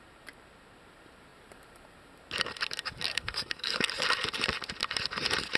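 Camera handling noise: starting a little under two and a half seconds in, a dense run of crackles, knocks and rustles for about four seconds as the camera is picked up and moved, then it stops.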